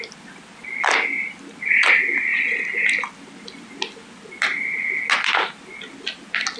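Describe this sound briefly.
Clicky slime being squeezed and worked, making sharp clicks and pops mixed with short squishy, crackling bursts.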